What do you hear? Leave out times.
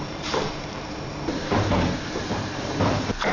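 Irregular knocks and clicks of a kitchen knife on a cutting board while fresh peppers are sliced and minced-meat topping is handled.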